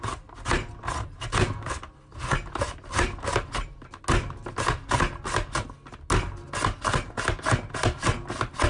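Upright mandoline vegetable chopper slicing a raw potato into french fries as its handle is worked in quick strokes: a rapid run of crisp chopping clicks, about three or four a second, that stops near the end.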